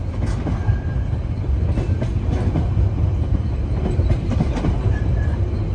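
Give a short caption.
Container wagons of a diesel-hauled freight train rolling past on jointed track, with a steady low rumble and wheels clattering over the rail joints.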